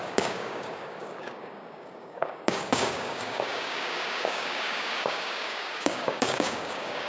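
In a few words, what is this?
fireworks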